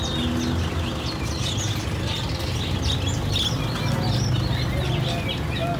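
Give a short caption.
Steady low road and engine rumble heard from inside a car's cabin.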